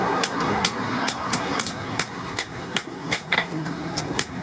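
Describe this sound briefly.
Hand hammer beating a red-hot strip of motorcycle brake-rotor steel on a post anvil.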